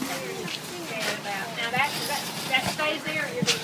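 Indistinct talking voices that no one word can be made out of, with a few short sharp knocks in between.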